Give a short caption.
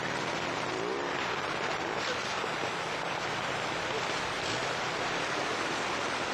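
Trials motorcycle engines revving and blipping as the bikes climb over rocks.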